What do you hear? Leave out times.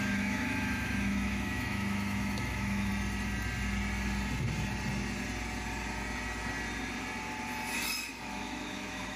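Electric meat band saw running steadily.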